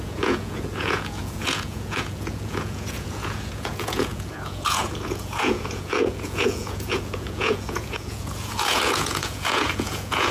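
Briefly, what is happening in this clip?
Close-miked crunching and chewing of chunks of cornstarch.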